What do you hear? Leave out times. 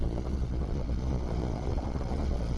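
Mahindra Yuvo 575 4WD tractor's four-cylinder diesel engine running steadily under load as it hauls a loaded trolley through mud.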